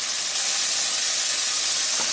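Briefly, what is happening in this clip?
Small flour-coated fish deep-frying in a pot of hot oil: a steady sizzle.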